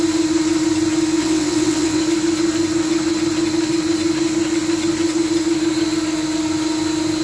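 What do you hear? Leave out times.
Rotary three-layer detergent tablet press running steadily: a loud, even machine hum with one strong steady tone and a fine, fast ripple in it.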